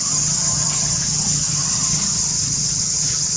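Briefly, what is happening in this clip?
Steady high-pitched hiss of outdoor ambience.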